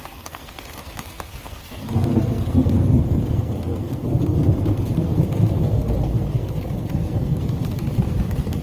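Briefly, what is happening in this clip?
Heavy rain falling steadily.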